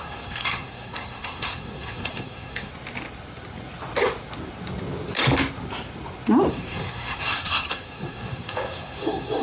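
A wooden match struck repeatedly against the striker strip of a matchbox: a string of short scratches and clicks, the loudest a little past halfway.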